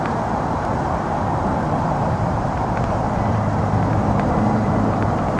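Steady outdoor traffic noise, with a vehicle engine's low hum swelling through the middle and fading near the end.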